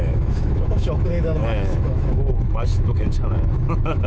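Steady low rumble of road and engine noise inside a Daewoo Rezzo's cabin at highway speed, running on LPG. A voice talks over it in short stretches.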